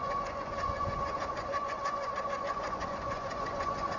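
C3STROM Astro Pro e-bike's electric motor running under pedal assist with a steady whine, over a quick, even ticking.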